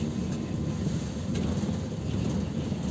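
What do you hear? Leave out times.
PAZ 320405-04 bus's engine running under way, heard inside the passenger cabin as a steady low drone mixed with road and body noise.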